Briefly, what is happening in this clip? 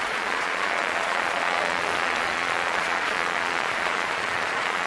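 Concert-hall audience applauding.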